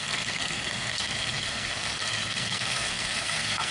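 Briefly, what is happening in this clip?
Food frying in a pan: a steady sizzle, with a couple of small clicks.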